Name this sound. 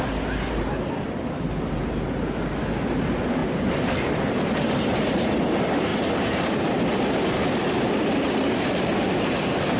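freight train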